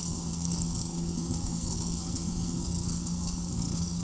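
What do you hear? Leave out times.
Vehicle engine running at a steady speed, a constant droning tone that barely changes pitch, over rumbling road and wind noise.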